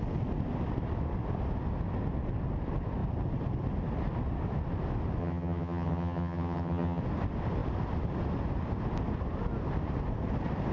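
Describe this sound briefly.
Steady, loud wind rushing over a hang glider's frame-mounted camera microphone in flight, strongest in the low end.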